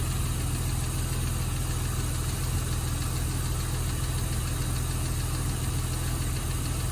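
Porsche 996's M96 3.4-litre flat-six idling steadily, with a light ticking that the owner takes for sticky hydraulic lifters.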